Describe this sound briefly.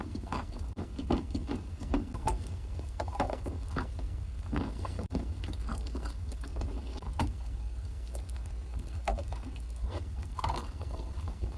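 Close-miked biting and chewing of a chunk of chalk coated in wet chalk paste: wet mouth and lip sounds with irregular sharp crackles and clicks. A steady low hum runs underneath.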